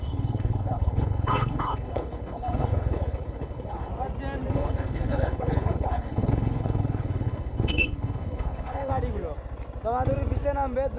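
Motorcycle engine running at low speed with a steady low throb while creeping through traffic. A vehicle horn toots right at the start and again about one and a half seconds in, a short high beep follows later, and people's voices can be heard around it.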